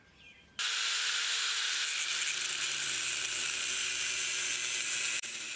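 Angle grinder with a cut-off disc cutting into a steel shackle, starting suddenly about half a second in as a loud, steady grinding hiss. The grind drops a little in level near the end.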